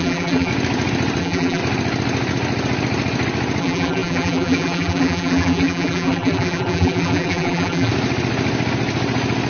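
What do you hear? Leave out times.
Large band sawmill running and sawing a log lengthwise: a loud, continuous machine hum with one steady pitch and no letup.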